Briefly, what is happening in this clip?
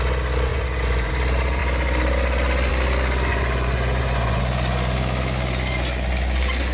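An MTZ tractor's diesel engine running steadily under load while pulling a disc harrow through stubble.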